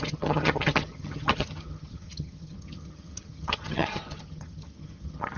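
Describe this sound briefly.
A wooden stick stirring and beating dhido, a thick flour-and-water porridge, in a pot over a wood fire: irregular scraping, squelching and knocking strokes against the pot as the mix stiffens.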